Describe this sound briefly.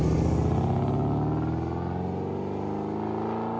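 A 1955 Chevy Bel Air's 383 V8 accelerating hard, its engine note climbing steadily in pitch.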